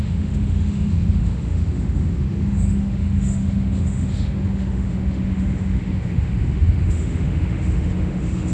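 Outdoor ambience: a steady low rumble with a constant hum underneath, and scattered faint high chirps.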